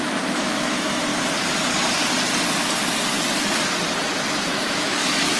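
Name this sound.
traffic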